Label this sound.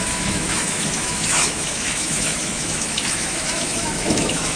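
rain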